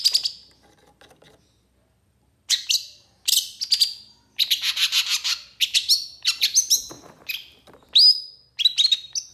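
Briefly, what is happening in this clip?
Long-tailed shrike (cendet) singing a fast, varied run of harsh, scratchy chirps and many short downward-sliding whistled notes.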